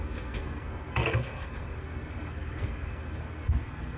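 Metal hand tools clinking briefly on a workbench about a second in, then a soft thump near the end.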